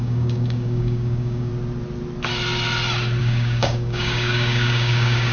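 Cordless drill running to drive a screw through a plastic bunk cover into a wooden trailer bunk, starting about two and a half seconds in, with a sharp click partway through.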